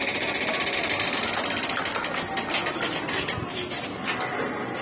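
Cooking oil sizzling in a hot wok over a wood fire: a fast, dense crackle for the first couple of seconds that thins out to scattered pops and ticks.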